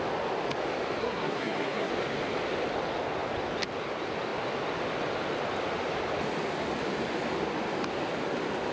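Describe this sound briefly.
Water rushing over a river spillway.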